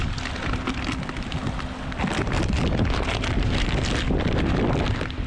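Gusty wind buffeting the microphone with a low rumble and crackle, over small waves lapping on a lake shore.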